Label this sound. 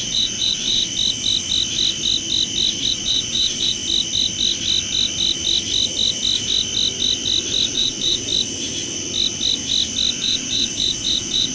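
insects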